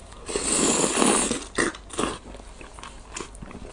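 Mouth noises of someone eating spicy noodles in broth: about half a second in, a loud slurp lasting about a second as the noodles are drawn in. Wet chewing and short lip smacks follow.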